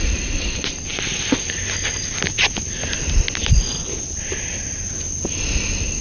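Steady high-pitched chorus of insects, with scattered light clicks and rustles over it and a few soft bumps about three and a half seconds in.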